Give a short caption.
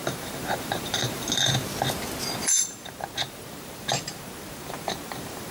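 Metal parts of a variable-geometry turbocharger clinking and scraping against each other as the compressor-side plate is fitted by hand onto the centre section: scattered light clicks, with a few sharper ringing metallic clinks.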